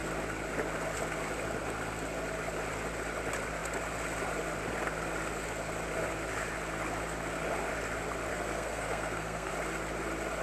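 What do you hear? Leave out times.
Outboard motor of an inflatable boat running steadily at slow trolling speed, a constant low hum, with water rushing along the hull.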